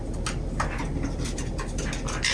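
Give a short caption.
Conures scuffling on a hard appliance top: faint scratching and rustling of claws, beak and feathers.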